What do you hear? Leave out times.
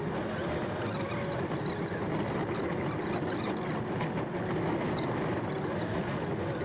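Steady engine and road noise inside the cab of a 4x4 tow truck driving along a dirt forest road.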